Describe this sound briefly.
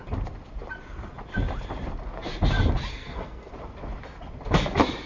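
Sparring strikes landing in a boxing ring: scattered thuds and slaps of gloves and shins.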